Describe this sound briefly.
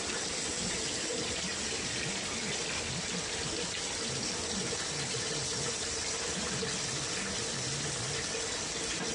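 Water running steadily, like a tap left on, with a faint steady hum under it.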